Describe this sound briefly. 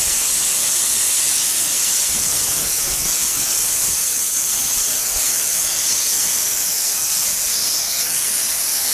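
Homemade sandblaster, an air gun drawing sand from a plastic bottle hopper, blasting a steady, loud hiss of compressed air and sand onto a Briggs & Stratton lawn mower engine block. An air compressor motor hums steadily underneath.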